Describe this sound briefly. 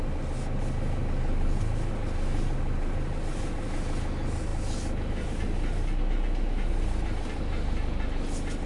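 Renault Master van's engine running at low speed, heard from inside the cab as a steady low hum while the van is manoeuvred slowly.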